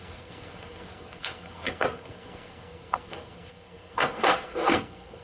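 Hard-cased tools handled: a few light clicks and taps, then a cluster of louder knocks about four seconds in as the black micrometer case is set down into the steel tool chest drawer.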